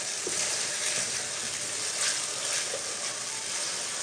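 Chopped tomatoes and green chillies sizzling in hot oil in an aluminium kadhai as they cook down, stirred with a wooden spoon, with a few faint clicks of the spoon against the pan.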